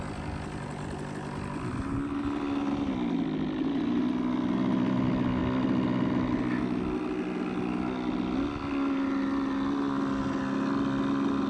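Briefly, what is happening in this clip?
Nitro glow engine of a Hobbico NexStar model airplane running on the ground just after starting.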